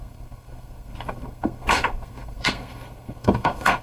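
Handling sounds as a USB-C cable is pulled out of a small trigger board and the cable and board are set down on a table: several short clicks and light knocks, the loudest near the end.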